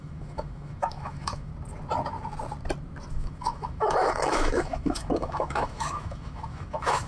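Plastic wrap and foil card packs crinkling and tearing as a sealed box of trading cards is opened, with scattered small crackles and a louder stretch of rustling and tearing about four seconds in.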